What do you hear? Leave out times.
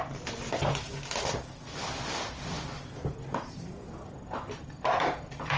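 Hands unpacking a box of hockey cards: a run of short taps, knocks and crinkles as the wrapping comes off and a metal tin and its inner cardboard box are handled and set down.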